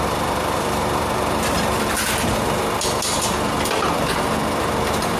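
Claw machine working its claw: a steady machine hum with several sharp clicks and knocks as the claw closes on the prizes and is hoisted back up, the loudest knock about four seconds in.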